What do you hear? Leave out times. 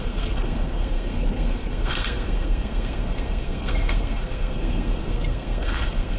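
A handful of light clicks and taps, scattered irregularly, as hands handle a wooden banjo pot and set small screws into its pre-drilled holes.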